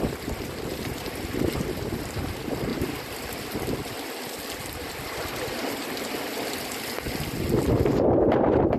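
Heavy rain pouring down while gusty wind buffets the microphone, with a stronger, louder gust near the end.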